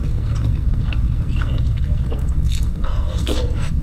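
Close-miked chewing of bakso meatballs from a soup: soft, wet mouth clicks and smacks over a steady low rumble, with a louder burst about three and a half seconds in.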